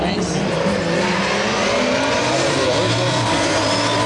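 Several Super 1600 rallycross cars racing past in a pack, their engines revving up and down in pitch as they accelerate out of the corner. The sound grows louder after about a second.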